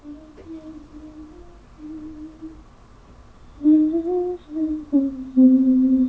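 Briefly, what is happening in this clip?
A woman humming a slow, wordless tune to herself in held notes broken into short phrases.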